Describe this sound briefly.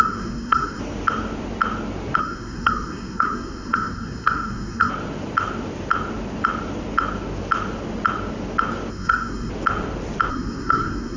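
A steady percussive click beat.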